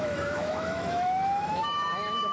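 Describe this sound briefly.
Fire truck sirens sounding at a fire scene.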